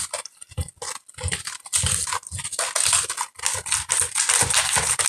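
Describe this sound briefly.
Wire whisk beating thick pancake batter in a plastic bowl: fast, irregular clicking and scraping strokes of the wires against the bowl, with a few brief pauses.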